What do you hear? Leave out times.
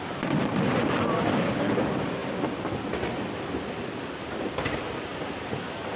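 Aerial fireworks shells bursting in a professional display.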